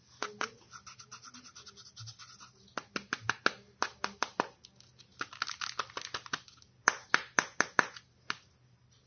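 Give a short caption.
Fingernails scratching and picking at a glitter-coated Kinder Joy egg.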